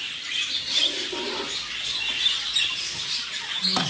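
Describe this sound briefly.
Many budgerigars chattering and chirping continuously in a breeding room, with occasional sharp clicks and knocks.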